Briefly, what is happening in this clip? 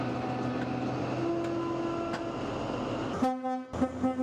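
A string of British train horns, mostly two-tone horns stepping between a high and a low note, from a freight diesel locomotive and HST power cars, cut one after another with train running noise between them.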